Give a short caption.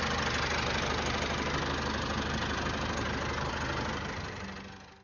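Tractor engine starting suddenly and running steadily.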